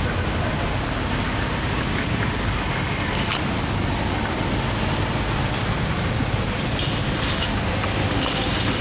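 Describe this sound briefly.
Steady, high-pitched chorus of forest insects in the trees.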